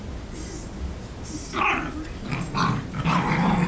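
Coton de Tulear puppies growling in play: one short burst a little under two seconds in, then a run of growls through the last second and a half.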